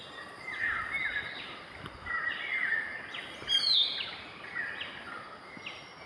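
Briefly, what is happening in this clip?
Wild birds calling: dense short chirps repeating throughout.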